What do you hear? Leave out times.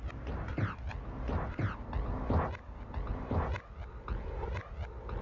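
Vinyl record scratching on a turntable: a sample pushed back and forth in quick strokes, each a short rising or falling pitch sweep, with low thuds beneath.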